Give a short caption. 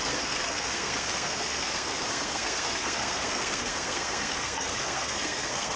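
Shallow mountain stream rushing over stones, a steady hiss of running water.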